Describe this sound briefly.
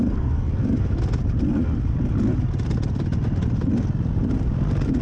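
Onboard sound of an off-road dirt bike engine racing along a woods trail, its revs constantly rising and falling as the throttle is worked, with scattered knocks and rattles from the bike over the rough ground.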